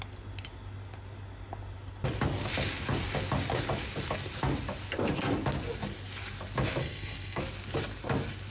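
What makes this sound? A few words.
chopsticks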